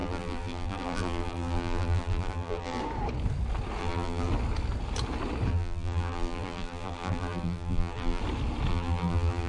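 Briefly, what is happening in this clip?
Wind buffeting the microphone while an e-mountain bike rides a gravel trail, its tyres rumbling over the stones, with frequent short knocks and rattles from the bike on the rough surface.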